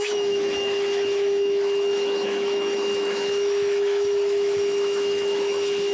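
Vacuum cleaner running at a steady pitch, with a high whine over its motor hum, hoovering up dust and debris around a newly fitted consumer unit.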